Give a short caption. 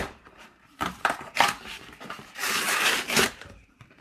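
Cardboard frozen pot-pie box torn open along its perforated top, with the plastic wrapper around the pie crinkling as it is pulled out. Several separate tearing and rustling bursts.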